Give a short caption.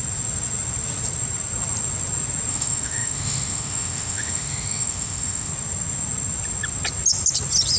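Outdoor ambience of birds chirping over a steady high-pitched insect drone.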